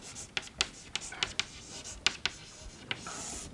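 Chalk writing on a chalkboard: a string of irregular sharp taps and short scratchy strokes, with one longer scrape near the end.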